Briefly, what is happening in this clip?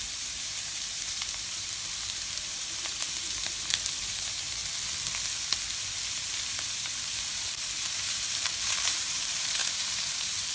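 Chicken and vegetables sizzling steadily in a nonstick wok, with a few sharp clicks of a slotted spatula stirring them.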